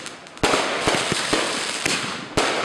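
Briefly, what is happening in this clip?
Aerial fireworks bursting close overhead.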